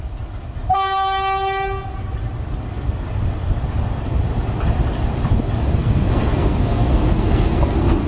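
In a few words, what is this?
train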